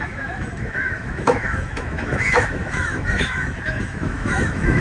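Crows cawing repeatedly, with two sharp, louder sounds about a second and a half and two and a half seconds in.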